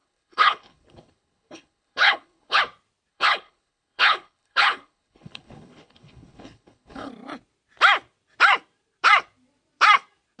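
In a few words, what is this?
dog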